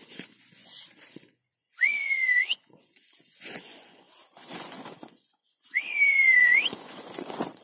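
Two long whistled notes, each held for under a second and ending in an upward flick, about four seconds apart, with rustling and shuffling in between.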